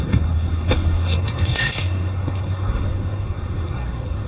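Metal clinking and light knocking from work on a heavy truck's rear wheel hub, with one louder sharp clank about one and a half seconds in, over a faint steady low hum.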